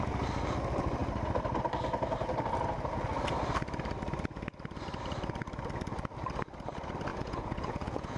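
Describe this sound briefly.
Dual-sport motorcycle engine running while riding over a rocky dirt trail.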